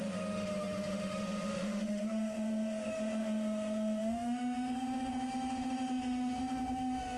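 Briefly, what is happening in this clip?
FPV quadcopter's four brushless motors (Xing 2306 2450kv) and propellers whining with throttle.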